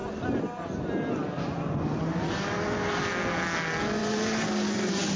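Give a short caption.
Engines of several bilcross race cars being revved hard, their pitch rising and falling as the drivers accelerate and shift.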